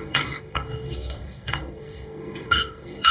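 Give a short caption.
Metal spoon clinking against a small ceramic dish while stirring cornstarch and hot water into a paste: a string of light ringing clinks.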